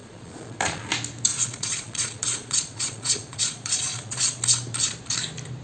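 Handling noise from a Boya BY-M1 lavalier microphone's cable and plastic housing being turned in the hands: a run of short scratchy clicks, about three a second, starting about half a second in and stopping near the end.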